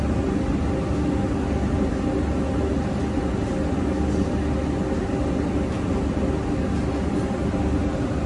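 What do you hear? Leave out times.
Steady low mechanical drone with a faint hum, the constant running of a commercial kitchen's ventilation and equipment.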